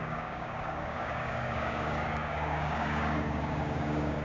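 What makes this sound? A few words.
vehicle engine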